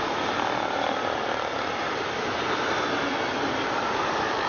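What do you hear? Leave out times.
Intermodal freight train wagons carrying semi-trailers and containers rolling past close by: a steady rush of wheels on rail, with faint high wheel tones drifting slightly in pitch.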